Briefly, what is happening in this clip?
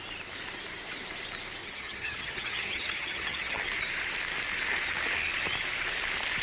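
Lakeshore wildlife ambience.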